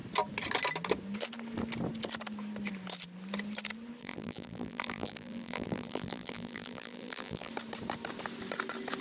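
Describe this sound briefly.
Sped-up shovel digging: a fast, dense clatter of the blade scraping and striking soil and stones.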